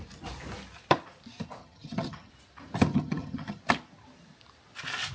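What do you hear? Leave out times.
Kitchenware being handled: irregular clinks and knocks of dishes and utensils, a few of them sharp, among softer scraping and rustling.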